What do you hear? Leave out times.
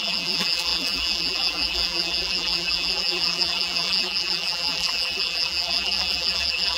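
Night chorus of crickets: a steady, high, finely pulsing chirr. A few sharp clicks now and then.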